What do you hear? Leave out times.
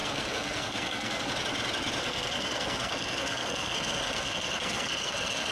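Diesel-hauled freight train approaching slowly, growing steadily louder as it nears.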